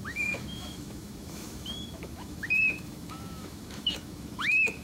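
Bobcat kittens mewing: short, high calls that sweep up and briefly hold, six or seven of them, with the loudest near the end.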